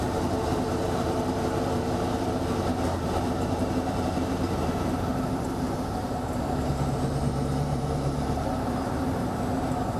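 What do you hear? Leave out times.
Scania R620's 16-litre V8 diesel running through loud exhaust pipes as the loaded truck drives, a steady deep drone.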